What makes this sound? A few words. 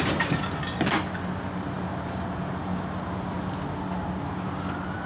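siren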